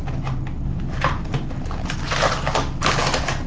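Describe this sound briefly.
Trading-card hobby box being opened and its packs and cards handled: a run of short sharp clicks, rustles and crinkles over a steady low hum.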